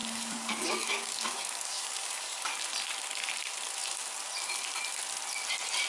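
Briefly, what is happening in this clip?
Rain pattering steadily on wet ground and grass: a dense, even patter of many small drops.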